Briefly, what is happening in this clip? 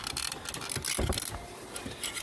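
Plastic housing panels of a Kärcher K5 pressure washer clicking, knocking and scraping against each other as the top cover is lifted off.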